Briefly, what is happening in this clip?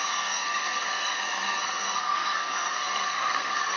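Electric heat gun running steadily on high, blowing hot air: an even rush of air with a thin, steady motor whine.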